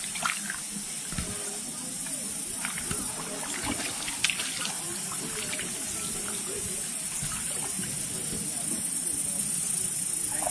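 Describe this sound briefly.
Canoe paddling on calm water: paddle strokes dipping and pulling, with scattered light knocks and drips.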